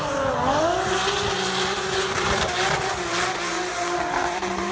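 Drift car's engine held at high revs through a long slide, the revs dipping and climbing back twice, over the hiss and squeal of the rear tyres spinning in the drift.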